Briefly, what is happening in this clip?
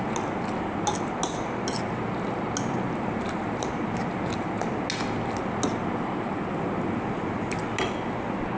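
Metal spoon mixing chopped eggplant salad in a bowl.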